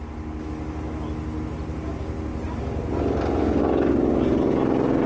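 An engine running with a rapid pulsing hum, growing steadily louder, as of a vehicle approaching and passing close by, with a sharp click near the end.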